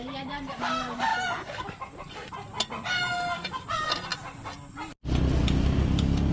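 Chickens clucking and a rooster crowing. About four and a half seconds in, the sound cuts abruptly to a loud, steady low rumble.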